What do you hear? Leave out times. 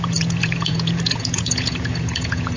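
A thin trickle of water from a small plastic outlet tube splashing into a ceramic bowl of water, with many small irregular drips and splashes: an automatic waterer's valve open at low pressure, refilling the bowl. A faint steady low hum runs underneath.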